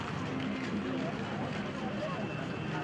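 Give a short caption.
Crowd ambience: many people talking at once, with no one voice standing out.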